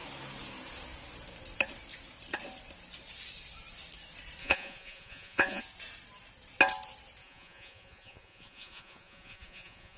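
Kitchen knife slicing green chillies by hand over an aluminium pot, giving five sharp clicks of the blade, the last two loudest and ringing on briefly.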